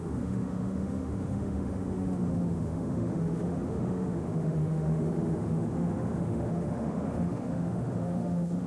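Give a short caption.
Super stock pulling tractor's engine running flat out under full load through a pull.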